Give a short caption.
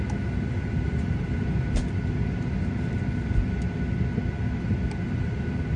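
Cabin noise of a Boeing 737-800 on the ground with its CFM56 engines at idle: a steady low rumble with a thin steady high whine over it, and a few faint clicks.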